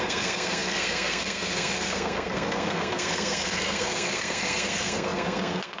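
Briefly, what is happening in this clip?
Forge blower and fire giving a loud, steady rush with a low hum while the knife steel heats for forge welding, with a few single knocks.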